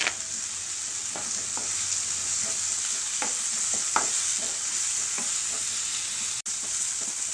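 Chopped tomatoes and onions sizzling in hot oil in a nonstick frying pan on a high flame, stirred with a wooden spatula that scrapes and taps the pan now and then.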